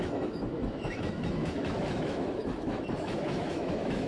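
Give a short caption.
Passenger train locomotive sounding its horn in four blasts.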